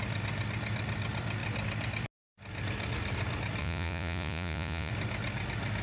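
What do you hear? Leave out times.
Antique tractor engines and a threshing machine running together in a steady mechanical drone.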